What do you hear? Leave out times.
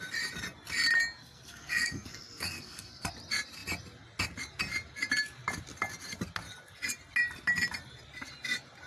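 Fired clay bricks clinking and knocking against each other as they are set by hand into a herringbone brick floor.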